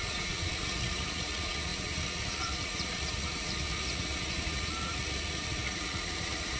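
Steady running noise of a vehicle on the move: an even low rumble with a hiss over it.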